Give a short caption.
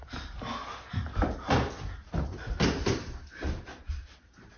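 A series of soft, irregular thumps and bumps: a rubber balloon being batted about and a child landing and rolling on a carpeted floor.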